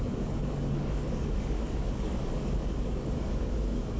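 Steady low rumble of a vehicle driving: engine and tyre noise heard from inside the cabin.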